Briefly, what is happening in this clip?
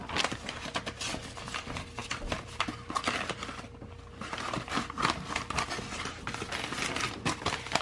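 Paper and a padded envelope handled on a wooden workbench: rustling and crinkling with many small clicks and taps.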